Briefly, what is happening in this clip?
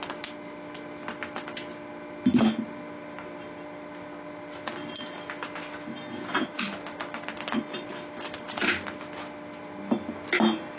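Chain and metal clinking and clanking as a heavy steel trunnion stand is rigged to an engine hoist and lifted.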